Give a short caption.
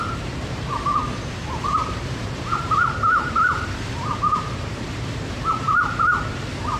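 Steady rush of a waterfall.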